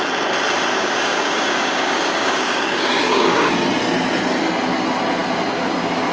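Handheld propane torch burning with a steady hiss as it heats a brass part to break down the cyanoacrylate glue holding it to the chuck. The hiss swells briefly about halfway through.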